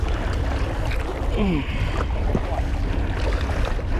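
Wind rumbling on the microphone, with small waves washing and splashing against the jetty rocks; the water noise swells about one and a half seconds in.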